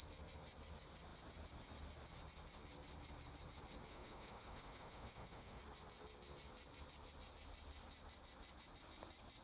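Male cicadas singing together in the trees: a loud, high, dense buzz that pulses evenly about six times a second. It is the males' call to the females.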